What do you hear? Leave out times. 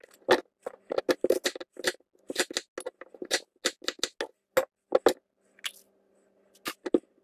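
Chef's knife chopping onion, red bell pepper and garlic on a wooden cutting board: quick runs of sharp knocks of the blade against the board.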